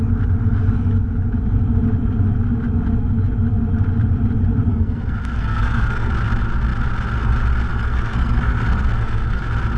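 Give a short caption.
Mercedes-Benz 280SL's straight-six engine running steadily while cruising in the open-top car, under a low rumble of wind and road noise.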